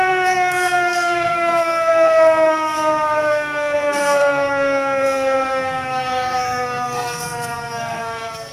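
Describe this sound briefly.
A siren sounding one long wail.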